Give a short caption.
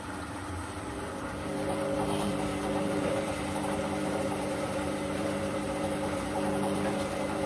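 Candy CS1292D3 front-loading washing machine tumbling its drum in the pre-wash.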